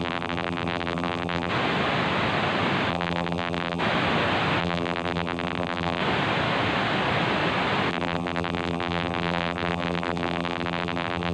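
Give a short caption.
Steady, loud rush of a fast-flowing, swollen river.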